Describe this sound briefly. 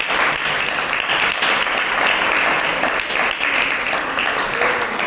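Audience applauding steadily: dense clapping from a hall full of people, with faint voices under it.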